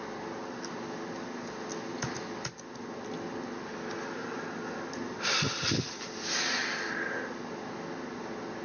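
Steady low machine hum, with a few sharp clicks about one and a half to two and a half seconds in and a brief louder noise just past the middle.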